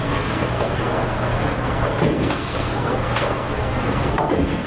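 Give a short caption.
Bowling-alley din: balls rolling and pins clattering across the lanes over a steady low hum.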